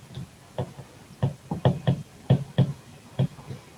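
Stylus tapping and clicking on a tablet screen while handwriting: about eight faint, irregular ticks.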